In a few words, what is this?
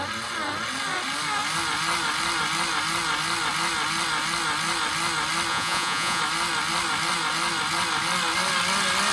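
toy train motor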